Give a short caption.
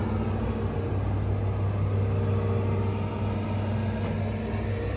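Hitachi ZX210LC-5G excavator's diesel engine and hydraulics running steadily under load as it digs and swings, with a low hum and a few sharp knocks.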